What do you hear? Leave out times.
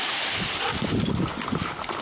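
Two dogs, a Rottweiler mix and a shaggy grey dog, play-wrestling.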